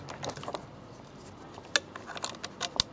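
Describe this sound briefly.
Irregular small clicks, taps and scrapes of hand work on a motorcycle turn signal lamp: a screwdriver turning the lamp's small screw and the plastic lamp, stalk and metal bracket being handled.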